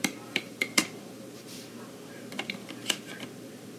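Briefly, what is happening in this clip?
Small plastic toy figures and toy furniture being handled on a tabletop, giving a few scattered light clicks and taps.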